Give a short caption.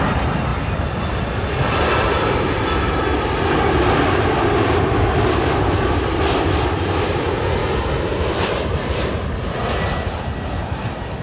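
FedEx twin-engine jet freighter on approach with its landing gear down, passing low overhead.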